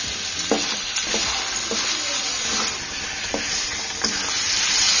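Raw jackfruit pieces frying in masala in a metal kadai, sizzling steadily, while a spatula stirs them, scraping and knocking against the pan a dozen or so times at uneven intervals.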